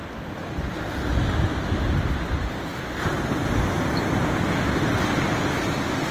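Surf washing onto the beach, with wind buffeting the microphone as a low rumble. About three seconds in, a wave comes in as a broad rising hiss that slowly eases off.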